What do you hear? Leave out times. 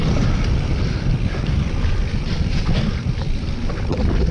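Mountain bike riding fast down a dirt singletrack: heavy wind buffeting on the microphone over the rumble of tyres on dirt, with scattered knocks and rattles from the bike as it hits bumps.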